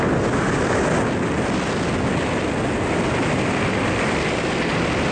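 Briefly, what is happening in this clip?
Wind rushing over the camera microphone during a parachute descent under canopy, a loud, steady noise.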